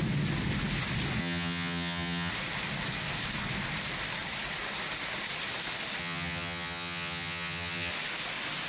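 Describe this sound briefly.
Steady rain falling.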